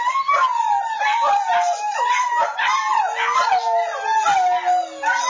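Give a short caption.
Large dog howling: long, wavering howls that rise and fall in pitch without a break.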